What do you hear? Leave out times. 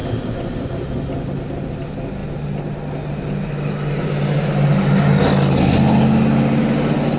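Car cabin noise while driving.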